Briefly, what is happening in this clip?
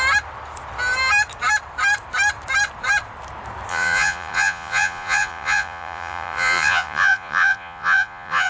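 Goose call blown by a hunter.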